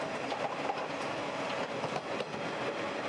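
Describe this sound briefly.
Diesel railcar running along the line: a steady engine drone with the wheels clicking over the rail joints.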